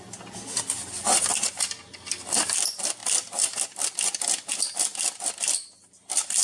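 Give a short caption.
Tin hand-crank flour sifter being cranked, its wire agitator scraping the mesh in rapid metallic scratchy clicks as flour falls into a stainless steel bowl.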